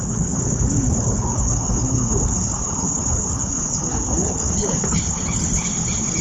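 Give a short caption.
Insects singing in a steady, high-pitched, unbroken shrill, over a low rumble.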